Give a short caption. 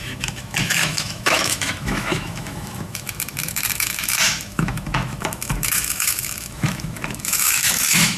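Adhesive pull tabs being stretched and peeled out from under a smartphone's lithium-ion battery: irregular crinkling and tearing of plastic film, mixed with scattered sharp clicks and taps of the tools and phone on the work surface.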